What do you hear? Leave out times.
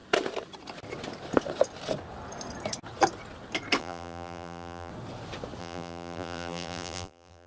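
Hands handling metal parts and a thin metal plate on a miniature live steam locomotive: a run of irregular clinks, knocks and rustles.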